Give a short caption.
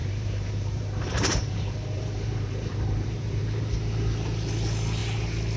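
A car's engine and road noise heard from inside the cabin while driving, a steady low hum.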